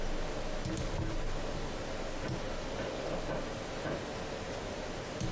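A few faint, scattered clicks from a computer mouse and keyboard, two in quick succession about half a second in and single ones later, over near-silent room tone.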